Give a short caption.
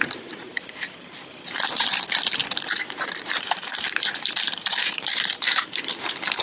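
Clear plastic zip-lock bags crinkling and crackling as they are handled and pulled open by hand, a stream of irregular rustles and crackles.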